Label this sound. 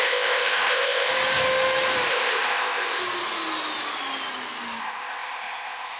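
power tool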